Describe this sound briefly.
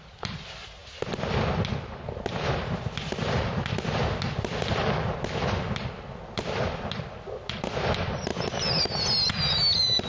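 GIMAT TB222 Tropic fireworks battery (cake) firing: a rapid run of launch thumps and bursts with dense crackling.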